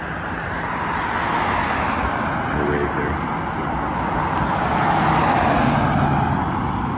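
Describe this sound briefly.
A car passing by on the street.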